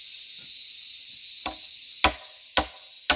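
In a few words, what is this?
machete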